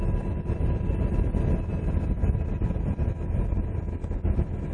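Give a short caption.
UH-60 Black Hawk helicopter in flight, heard from inside: a steady, deep drone of rotor and turbine noise with a faint steady whine above it.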